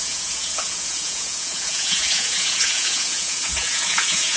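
Catfish pieces deep-frying in hot oil in a pot: a steady sizzling hiss with a few faint scattered pops.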